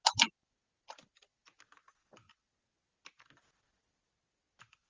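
Two quick, louder clicks near the start, then light computer-keyboard typing: scattered faint key taps for about four seconds.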